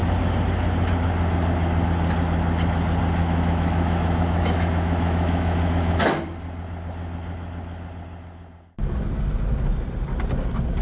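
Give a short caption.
Diesel engine of an antique Northwest cable-operated power shovel running steadily as the machine works its dipper.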